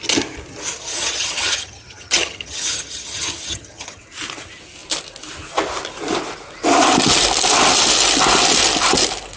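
Dry in-shell peanuts dropped into the metal mesh hopper of a hand-operated groundnut shelling machine: a scatter of light clicks and rattles. About six and a half seconds in, a bowlful is poured in, a dense rattling rush of pods lasting about three seconds.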